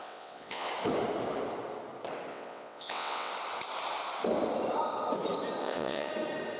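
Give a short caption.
Pelota ball hitting the walls and floor of an indoor court during a rally: a series of sharp cracks at irregular intervals, each echoing around the hall. Short high squeaks of shoes on the court floor and some players' voices come between the hits.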